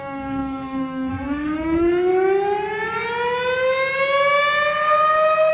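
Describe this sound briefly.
Fire siren sounding.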